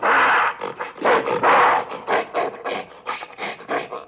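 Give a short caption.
Animal calls.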